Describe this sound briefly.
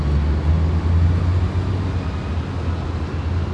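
Dodge Caravan minivan driving on a city street.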